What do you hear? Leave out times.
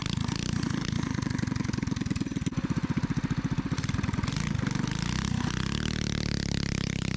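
Harbor Freight Predator single-cylinder engine on a mini bike with a torque converter, running hard at full throttle through a launch.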